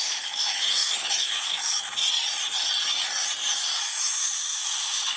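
Hielscher UP50H ultrasonic processor with an MS-10 sonotrode sonicating dried mushrooms in solvent at full amplitude in continuous mode: a steady, loud, high-pitched hiss and crackle of cavitation in the liquid, with a thin high whine over it. The cavitation is tearing the mushrooms' cell walls to extract them into the solvent.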